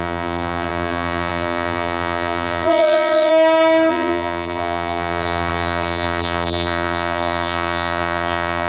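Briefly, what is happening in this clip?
Diesel locomotive hauling a passenger train as it approaches.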